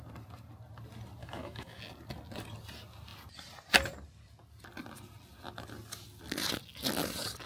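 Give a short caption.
Scraping, crunching and tearing sounds of hands working on car seat upholstery, with many sharp clicks and knocks. A low hum comes and goes.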